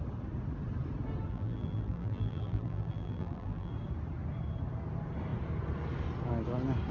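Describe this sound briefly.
Outdoor background of steady low road-traffic rumble.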